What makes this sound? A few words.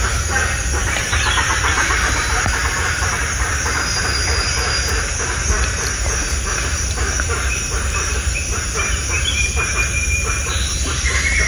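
bird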